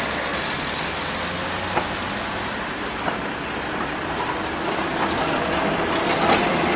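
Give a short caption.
Busy city street traffic: cars and buses passing, with engines rising in pitch as vehicles pull away and a few brief clicks.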